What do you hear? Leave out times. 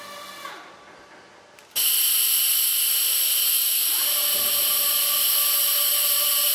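De-palletizer gantry drives whining as the layer gripper travels.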